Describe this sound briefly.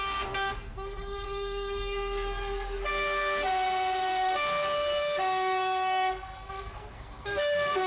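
Truck air horns sounding loudly in long held notes that step up and down in pitch like a tune, with short breaks, over the low rumble of passing diesel trucks.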